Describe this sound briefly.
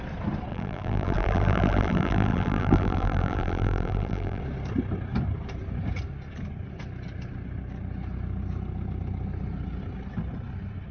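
Mahindra Bolero Camper pickup's diesel engine pulling slowly over a rutted sandy dirt track, its note rising and falling as the throttle is worked, with several swells of revs. A few scattered clicks come through part-way in.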